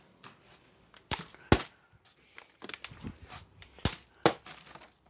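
A few sharp knocks of a plastic water bottle being flipped and striking a table top, the loudest about two seconds in and a pair more near the four-second mark.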